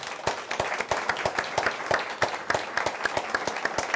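A room audience applauding, starting all at once, with a steady run of sharper, louder claps at about three to four a second over the general clapping.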